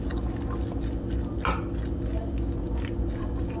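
Metal spoon stirring and mixing a rice and bean bowl in a ceramic bowl: soft squishing of the food, with one sharp clink of the spoon against the bowl about one and a half seconds in.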